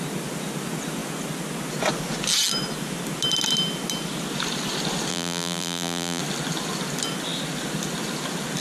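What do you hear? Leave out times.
Fishing reel's drag ratcheting in several short bursts as a hooked carp pulls line while being played.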